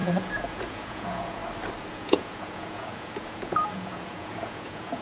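Samsung Omnia 2 smartphone giving short, soft key-feedback beeps as its touchscreen and keys are pressed: one near the start and a shorter, lower one a little before the end. Light taps on the phone fall between them, the sharpest about two seconds in.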